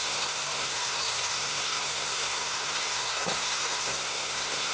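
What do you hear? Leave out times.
Chopped onion sizzling in hot oil in a non-stick pan, a steady hiss with the wooden spoon scraping and knocking as it is stirred.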